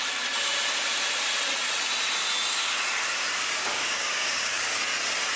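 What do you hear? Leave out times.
Festool Domino joiner's motor running steadily with a loud hiss.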